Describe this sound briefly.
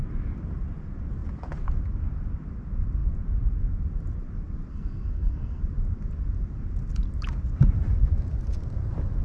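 Water lapping and gurgling against the hull of a small flat-bottomed boat under a low wind rumble, with scattered light knocks and clicks.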